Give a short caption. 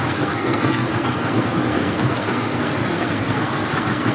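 Boat motor running steadily under way, with water noise.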